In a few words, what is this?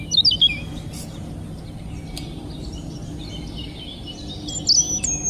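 bird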